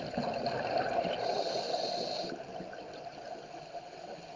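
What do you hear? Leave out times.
Underwater sound of a diver breathing out.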